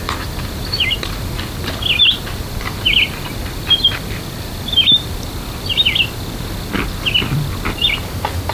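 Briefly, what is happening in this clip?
A small wild animal chirping.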